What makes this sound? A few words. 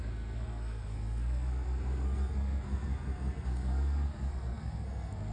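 jeep engine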